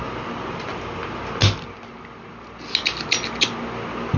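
Spring-loaded desoldering pump (solder sucker) firing once with a sharp snap about one and a half seconds in, sucking molten solder off a speaker terminal lug. A few lighter clicks follow about a second later.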